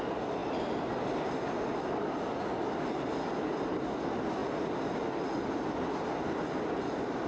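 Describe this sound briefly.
New York City subway R train running along the platform and out of an underground station: a steady loud rumble of wheels on rail with clicks over the rail joints.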